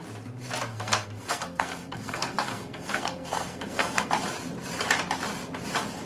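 An onion being sliced on an OXO V-blade mandoline, pushed back and forth across the blade in its safety-guard food holder: a short scraping cut with each pass, about two to three passes a second.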